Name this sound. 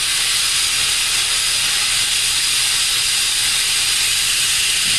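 dental instrument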